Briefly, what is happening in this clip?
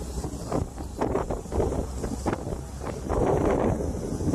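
Speedboat outboard motor running under way with wind buffeting the microphone and rushing wake water, in gusts.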